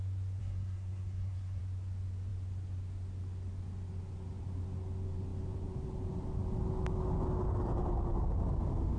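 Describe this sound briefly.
Small FPV aircraft's electric motors and propellers whirring over a constant low hum, mixed with wind noise.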